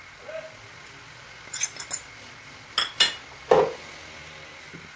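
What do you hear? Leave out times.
Scattered clinks and knocks of dishes against an aluminium pressure cooker while ingredients are tipped in.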